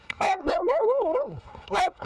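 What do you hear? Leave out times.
Bear-hunting dogs baying at a bear.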